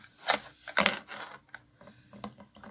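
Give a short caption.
Light clicks, taps and scrapes of plastic toy kitchenware being handled: a toy frying pan, utensil and plate knocking together as a play fried egg is moved onto the plate.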